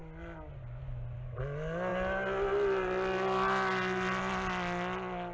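Rally buggy's engine at high revs as it races by. The pitch climbs about one and a half seconds in, holds high and loud, then drops away sharply near the end.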